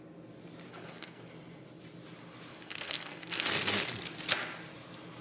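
Clear plastic bag crinkling as a bagged GPS antenna and its cable are handled. Loudest in a burst from about two and a half seconds in to near five, ending in a sharp click.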